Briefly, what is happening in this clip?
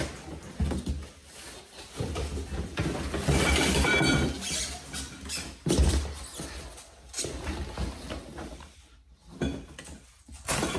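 A cardboard box and its plastic-wrapped packing being unpacked by hand: cardboard flaps scraping and rustling, plastic crinkling, and parts knocking and clattering against the box.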